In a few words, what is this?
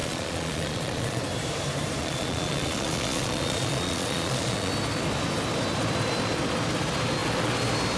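helicopter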